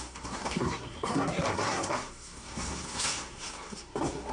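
Wooden poles and junk being shifted by hand: a series of knocks and rattling clatters as sticks and objects bump together.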